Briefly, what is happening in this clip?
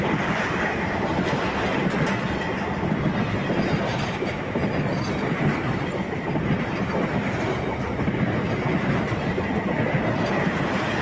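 A freight train of enclosed car-carrier wagons passing close by. It makes a loud, steady rumble of steel wheels on rail, with regular clicks as the wheels cross the rail joints and a faint steady high whine.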